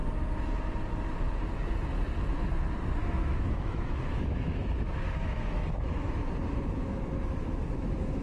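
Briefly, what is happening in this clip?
Knobby mountain bike tyres rolling fast on asphalt: a steady droning hum that drifts slightly in pitch with speed, over low wind rumble on the camera's foam-covered microphone.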